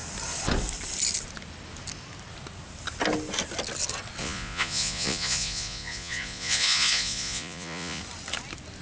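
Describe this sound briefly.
A Jeep SUV's doors and rear hatch being opened and shut.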